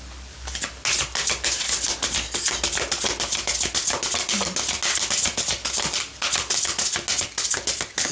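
A deck of Gaia oracle cards being shuffled by hand: a rapid, uneven run of card clicks and flutters that starts about half a second in and stops just before the end.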